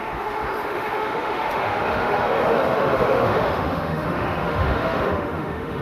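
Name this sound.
truck engine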